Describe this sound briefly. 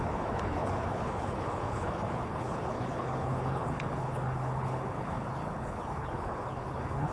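Crows cawing now and then over a steady outdoor background with a low hum and faint high bird chirps. Three sharp clicks stand out along the way.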